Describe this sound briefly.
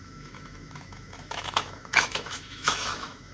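Scissors cutting through a photo backed on cardstock.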